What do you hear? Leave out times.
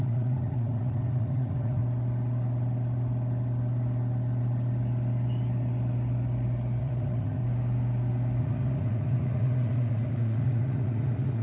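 An engine running steadily at idle, a constant low hum that does not change.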